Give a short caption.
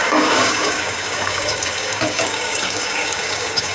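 Soaked rice being tipped from a steel bowl into a pot of boiling water and stirred in with a metal ladle: scattered sharp clinks and taps of metal on metal.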